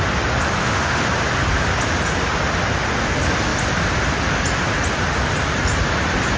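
Outdoor wind after a storm: a steady rushing breeze with a low buffeting rumble on the microphone and leaves rustling. Faint high chirps come and go throughout, and there is a brief low bump near the end.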